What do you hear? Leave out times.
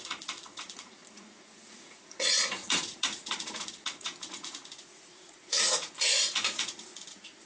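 Utensil and earthenware dishes clinking and scraping as sauce is spread.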